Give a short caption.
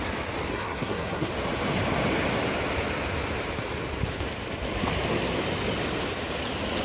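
Surf washing on a sandy beach with wind buffeting the microphone, a steady rush of noise.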